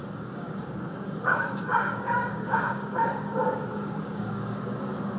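A dog barking about six times in quick succession, over a steady low hum of idling street vehicles.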